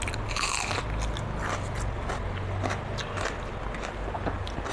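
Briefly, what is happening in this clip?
Close-miked chewing of a mouthful of rice and curry, with many short crisp clicks and crunches.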